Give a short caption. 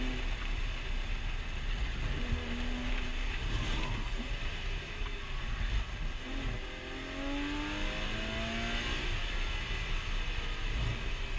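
A Porsche's flat-six engine, heard from inside the cabin, being driven hard on track. The revs climb and drop again and again as the driver works through the gears, over steady road and wind noise.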